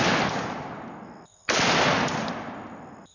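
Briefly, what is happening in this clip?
A .458 Lott bolt-action rifle firing.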